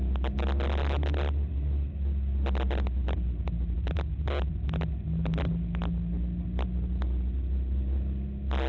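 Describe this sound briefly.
Magic 4 stock car's four-cylinder engine running at low revs on the slow lap after the finish, heard from inside the car.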